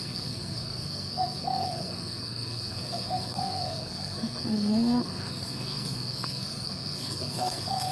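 Steady high-pitched drone of forest insects, with a few short bird calls over it and a single knock near the end.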